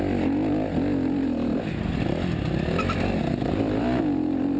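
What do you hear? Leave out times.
Motocross dirt bike engine revving hard and dropping back over and over as it is ridden round a dirt track, heard close up from on the rider. The engine pitch climbs and falls repeatedly, with short dips between climbs as the throttle is rolled off.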